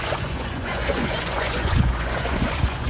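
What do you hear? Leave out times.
Splashing and sloshing of feet wading through shallow floodwater as a cast net is dragged, over a steady hiss of heavy rain.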